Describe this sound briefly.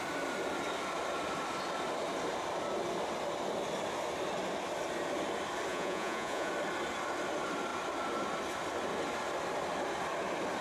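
Class 70 diesel locomotive, with its GE PowerHaul V16 engine, hauling a long container train past.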